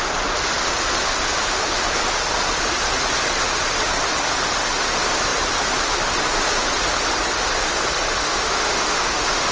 Powers Island Hiking Trail, Sandy Springs, GA, USA - Rushing River
Another recording along Powers Island Trail. This time the recorder is a little closer to the water. There's a bit of traffic in the background, but it's mostly covered by the sound of the water. There are geese calling in parts of the recording. The sounds were captured by clipping the mics to a tree.
[Tascam DR-100mkiii & Clippy EM-272 omni mics]